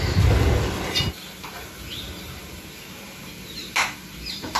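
Wheat starch slurry poured and scraped by hand from a steel bowl into a plastic tub: a low splashing for about the first second, then quiet with a sharp click near the end.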